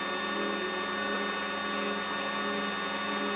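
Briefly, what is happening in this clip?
Converted Sherline CNC mill running as a small end mill cuts a pocket in wood: the spindle and stepper motors give a steady mechanical whine made of several held tones.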